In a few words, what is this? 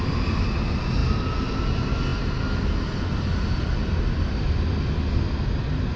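wind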